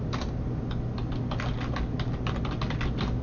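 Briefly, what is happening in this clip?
Typing on a computer keyboard: a run of irregular, uneven keystrokes as a server name is typed in.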